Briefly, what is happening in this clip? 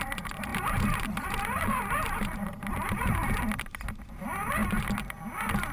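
An RC rock crawler's electric motor and gears whine from close by, the pitch rising and falling with the throttle.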